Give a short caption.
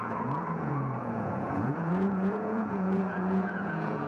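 Banger racing car's engine heard from inside the car, revving up and down again and again as it is driven hard around the track, with a few sharp knocks of metal contact.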